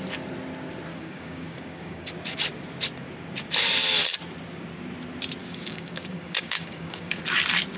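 Cordless impact drill with a nut-driver bit running a hex-head self-drilling screw through a bracket into a steel chain-link fence pole. It runs in one short burst of about half a second midway, with a few sharp clicks and knocks before and after.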